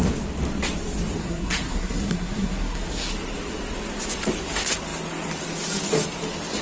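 Interior of a 71-623-02 (KTM-23) tram under way: a low rumble with a faint steady hum and scattered knocks and rattles from the car. The rumble fades about five seconds in as the tram slows.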